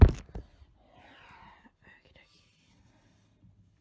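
A loud knock right at the start, then about a second of scraping noise and a few light clicks as a reptile enclosure door is opened.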